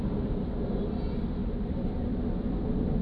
Nae-dong, Gimhae-si, Gyeongsangnam-do, 韓国 - The Plaza
The Plaza, Aircraft flying through
Gyeongsangnam-do, South Korea, 15 December 2014, 17:21